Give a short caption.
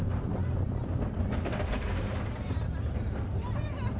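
Wind buffeting the microphone over the steady low rumble of a junior roller coaster's train running along its track (Goofy's Barnstormer). Riders' voices come through faintly.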